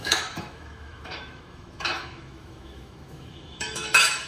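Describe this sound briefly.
Spanners and a steel motorcycle crash guard clinking and clanking on a tiled floor as the guard is unbolted and lifted off a Yamaha MT-15, a few sharp metallic knocks spread through.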